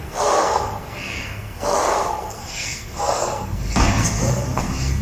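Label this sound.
breathing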